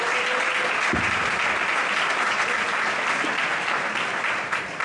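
Theatre audience applauding, a dense patter of many hands clapping that dies away near the end, with one low thump about half a second in.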